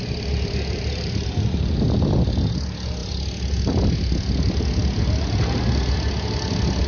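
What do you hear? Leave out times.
Heavy dump truck's diesel engine running steadily as the truck drives over the site.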